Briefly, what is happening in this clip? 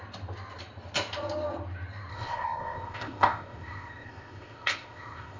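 Raw, partly thawed layer-chicken pieces being cut on a boti blade over an aluminium pot: about six sharp knocks and clicks of meat, bone and blade against the metal, spread out, over a steady low hum.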